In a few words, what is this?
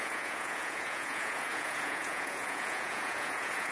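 applause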